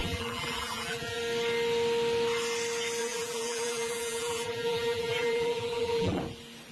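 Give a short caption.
CNC milling machine cutting water-jacket grooves into a Mazda rotary engine housing with a small end mill: a steady high spindle whine over the noise of the cut.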